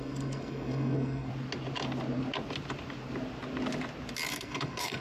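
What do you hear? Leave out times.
Small ratchet wrench clicking as it turns a nut: a few separate clicks.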